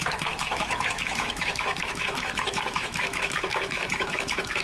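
Petrol pouring from a plastic jerry can through a funnel into a lawn mower's fuel tank: a steady trickling pour with small splashes.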